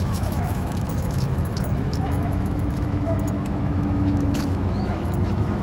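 A small dog's leash clip and tags jingling lightly now and then as it walks, over a steady low outdoor rumble. A faint steady hum runs for a couple of seconds midway.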